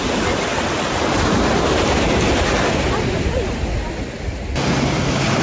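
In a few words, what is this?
ocean waves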